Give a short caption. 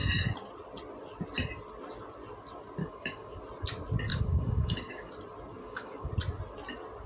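Metal spoon and fork clinking and scraping on a ceramic plate in repeated, irregular sharp clinks, with chewing of fried noodles in between.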